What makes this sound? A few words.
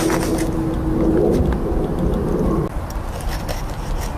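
dove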